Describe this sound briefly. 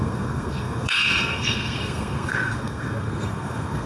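A metal baseball bat hitting pitched balls in batting practice.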